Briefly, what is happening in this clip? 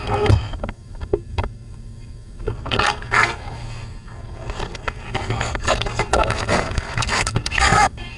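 Handling noise on a handheld action camera on a stick.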